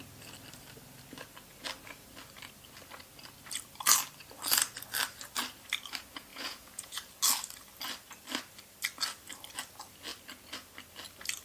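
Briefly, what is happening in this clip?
Close-miked chewing and biting of crunchy food: green papaya salad and raw vegetables, ASMR-style, with a stream of sharp crisp crunches and wet mouth sounds.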